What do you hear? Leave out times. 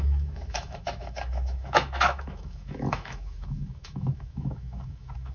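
A screwdriver undoing small screws in a laptop's base cover.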